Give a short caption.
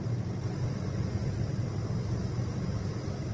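Shantui SE135 hydraulic excavator's diesel engine running steadily while working.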